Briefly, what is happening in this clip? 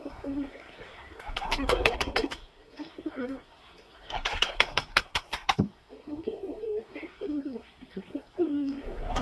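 A flock of Indian high-flyer (Saharanpuri) pigeons cooing, many low calls overlapping without a break.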